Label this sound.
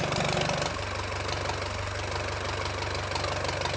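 diesel engine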